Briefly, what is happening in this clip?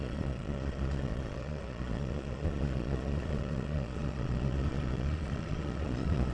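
Motorcycle being ridden: its engine runs steadily under a continuous rush of wind and road noise, heaviest in the low end.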